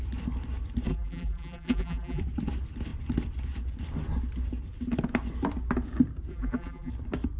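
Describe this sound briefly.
Hand tools clicking and knocking on metal as the carburetor's intake clamp is tightened.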